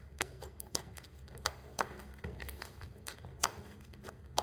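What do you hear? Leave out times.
Makeup slime being lifted, stretched and pressed by hand, giving a rapid run of sticky popping and crackling clicks.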